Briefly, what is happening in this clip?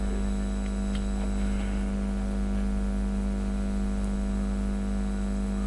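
Steady electrical mains hum, a buzz with many overtones.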